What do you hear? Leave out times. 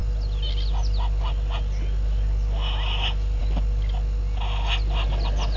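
Birds calling: scattered short notes and a few rising whistles.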